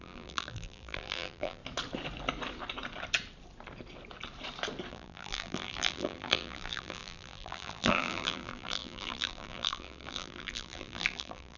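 Close-miked eating sounds: wet chewing with lip smacks and small mouth clicks as grilled fish and rice are eaten by hand. A louder stretch of crunching comes near the end.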